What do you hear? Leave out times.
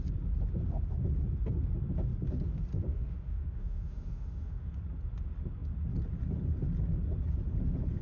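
Steady low rumble inside a car's cabin as it drives slowly over a wooden plank pier deck: tyres rolling on the boards together with the engine.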